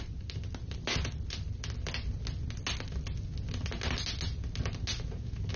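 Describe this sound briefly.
Small fires of twigs and paper crackling, with dense irregular snaps and pops, over a steady low rumble.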